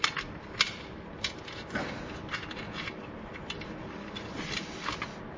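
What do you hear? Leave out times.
Metal clamp hardware being handled and fitted by hand.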